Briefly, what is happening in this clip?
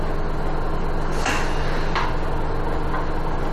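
Isuzu city bus's engine idling steadily while the bus stands still, heard from inside the cabin.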